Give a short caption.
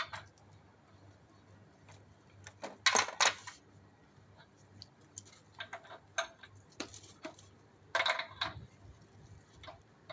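Adjustable wrench clinking and knocking against the metal non-return valve and threaded fittings on top of an electric water heater as they are tightened. The clanks come irregularly, a few of them sharp and loud.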